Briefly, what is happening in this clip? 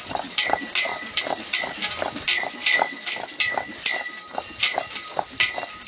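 Hoofbeats of a team of two Percheron draft horses pulling along a paved road, a quick, steady clip-clop.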